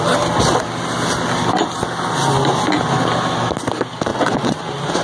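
Scattered clicks and knocks over a faint steady hum as an outboard motor is pushed by hand over to its port steering lock, moving the SeaStar hydraulic steering cylinder.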